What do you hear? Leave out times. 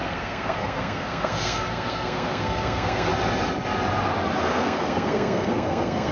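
Class 66 diesel freight locomotive, its EMD two-stroke V12 growing louder as it approaches.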